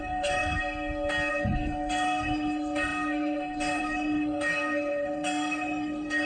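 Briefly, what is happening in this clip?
Church bells ringing the noon peal, struck in a quick, even rhythm over a continuous humming tone.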